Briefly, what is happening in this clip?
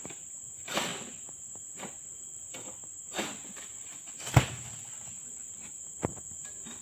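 Steady high-pitched insect drone, with scattered sharp knocks and rustles as a manual egrek (sickle on a long pole) is worked in an oil palm crown.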